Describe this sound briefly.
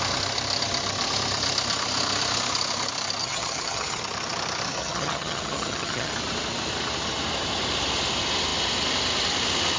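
Engines of vintage tractors, among them Ford, John Deere and Massey Ferguson, running as they drive past close by one after another.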